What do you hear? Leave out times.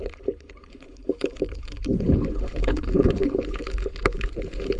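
Underwater water noise over a coral reef: a steady swishing and bubbling wash with a low rumble and dense crackling clicks throughout.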